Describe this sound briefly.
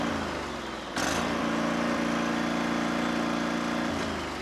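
17-horsepower water-cooled Kawasaki engine of a riding mower running steadily.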